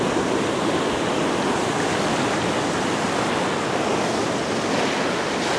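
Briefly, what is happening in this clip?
Ocean surf breaking and washing up the beach, a steady rush of waves.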